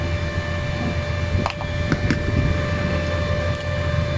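Ingco inverter welding machine powered on and running, its cooling fan making a steady hum with a thin steady whine over it. A few light clicks sound about halfway through.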